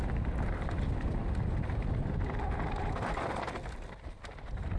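Wind buffeting a helmet-mounted action camera's microphone as a mountain bike rolls down a gravel road, with rumble from the tyres; it dips briefly about four seconds in.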